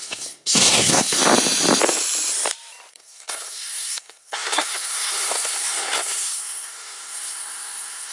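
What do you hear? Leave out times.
65-amp Hypertherm plasma cutter on an Arcdroid CNC arm firing its arc and cutting half-inch steel plate.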